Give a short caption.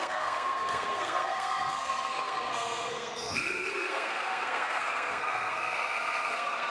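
Basketball bouncing on a hardwood gym floor during play, over a steady background of held tones.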